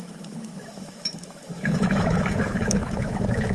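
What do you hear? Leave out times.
Scuba diver breathing through a regulator underwater: two long exhalations rumbling out as bubbles, each ending in a short hissing inhale, with quieter water noise between them.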